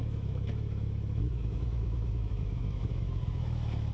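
2018 Yamaha FJR1300's inline-four engine running steadily while riding along a town street, under wind and road noise.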